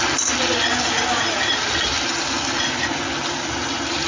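Jaggery and coconut filling sizzling softly in a metal pan on the gas, with a steel spoon clicking against the pan about half a second in and tapping faintly a couple of times after.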